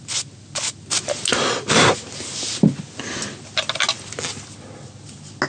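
A small brush sweeping over the body of a Canon DSLR, a series of short scratchy strokes with the loudest swish about one and a half seconds in. A sharp click near the end.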